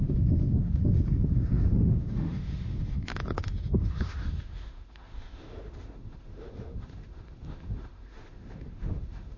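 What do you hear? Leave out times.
Horse's hooves clopping on gravel as it walks.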